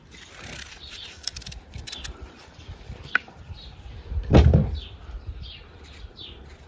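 Pumpkin being peeled with a kitchen knife by hand, faint small scrapes and ticks, then a soft thud about four and a half seconds in as a piece drops into a plastic bowl. Small birds chirp in short falling notes in the background during the second half.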